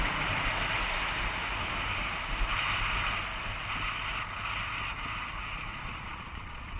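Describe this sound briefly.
Dirt bike engine running on a trail ride.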